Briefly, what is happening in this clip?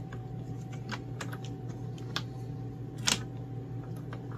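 Scattered small clicks and taps of plastic and metal telescope parts being handled and fitted to a tripod mount.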